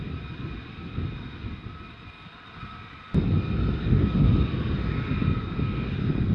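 F-35A Lightning II taxiing at low power, its single F135 jet engine giving a steady whine of several high tones over a low rumble. The sound steps up abruptly about three seconds in.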